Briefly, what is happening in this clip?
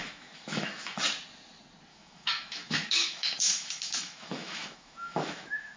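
A dog whining and whimpering in short high-pitched whines.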